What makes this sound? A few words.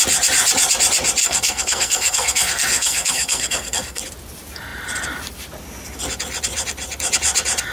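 marker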